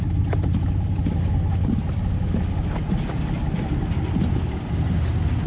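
Footsteps crunching on gravel, a short tick every half second to a second, over a steady low hum.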